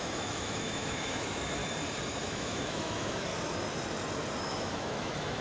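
Steady, even background din of a large shopping-mall hall, with no pauses or sudden sounds.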